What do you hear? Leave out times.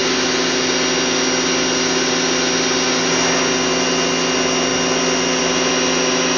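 Westinghouse ePX3000 electric pressure washer running under load, its motor and pump humming steadily while it sprays water through a 15-degree nozzle onto concrete.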